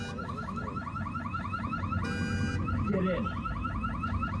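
Car alarm sounding among wrecked cars as a set effect: a fast warbling chirp about six times a second, with a horn-like blast every two and a half seconds.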